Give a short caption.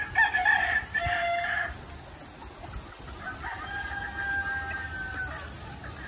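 A flock of chickens foraging, clucking, with roosters crowing several times.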